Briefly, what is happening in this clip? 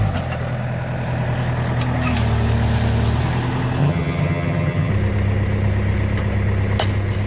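Tractor diesel engine running steadily under load while pulling a ridge-forming plastic-mulch laying machine.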